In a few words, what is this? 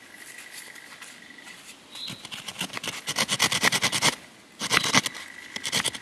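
knife on wood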